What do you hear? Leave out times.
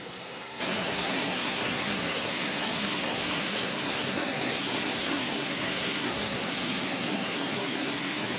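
Steady rush of falling water from the spring-fed creek.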